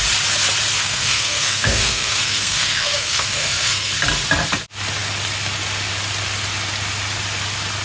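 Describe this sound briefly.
Mushrooms and red bell pepper sizzling in olive oil in a non-stick frying pan on a gas hob, a steady frying hiss. A few short knocks and rattles come as the pan is tossed and the food stirred. The sound cuts out briefly several times.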